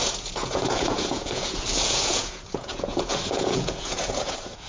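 Plastic-wrapped toilet paper rolls crinkling and rustling as they are handled and pushed against a waterproof bike frame bag, with soft fabric scuffs. The crinkling is loudest about two seconds in, with a couple of light clicks later on.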